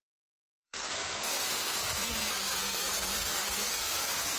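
Steady rush of a small waterfall, thin streams of water falling down a rock face into a pool. The sound cuts in abruptly about a second in, after silence.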